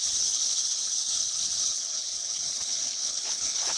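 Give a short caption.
Brood X periodical cicadas (17-year Magicicada) chorusing.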